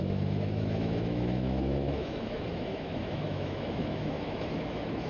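A nearby motor vehicle's engine accelerating, its pitch slowly rising, then cutting off abruptly about one and a half seconds in. Steady wind and road noise follow.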